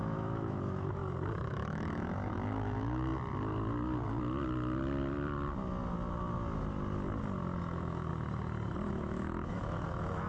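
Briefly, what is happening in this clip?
Honda XR100R's four-stroke single-cylinder engine ridden hard on a dirt track, its pitch rising and falling again and again as the throttle is opened and closed, heard close up from on the bike with wind rush.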